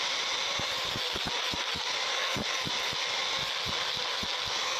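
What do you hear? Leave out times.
A power tool running steadily, with many small clicks and rattles through it.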